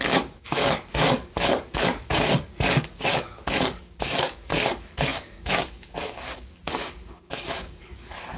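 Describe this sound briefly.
Hairbrush strokes through long hair.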